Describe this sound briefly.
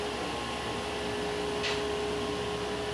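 Steady machine drone.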